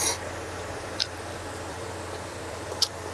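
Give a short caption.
Slurping cold jjamppong broth from a wooden spoon, four short slurps spread out, with light clicks and scrapes of the spoon against a stainless steel saucepan. A steady low hum runs underneath.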